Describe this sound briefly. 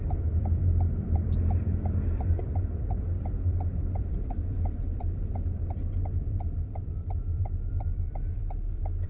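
Car driving, heard from inside the cabin as a steady low rumble of engine and road.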